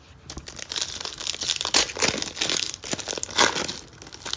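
Foil wrapper of a 2018 Optic football trading-card pack being torn open and crinkled by hand, starting about half a second in.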